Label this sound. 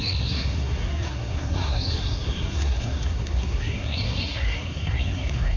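bird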